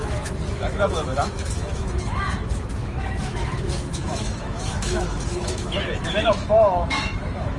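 Scattered voices of people talking in the background, one louder call shortly before the end, over a steady low rumble.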